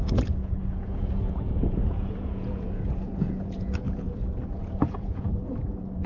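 Low rumble of wind and water on a small fishing boat, with a steady low hum under it. A freshly caught croaker flaps on the deck's plastic mesh mat, making a few sharp knocks: two right at the start, then more about four and five seconds in.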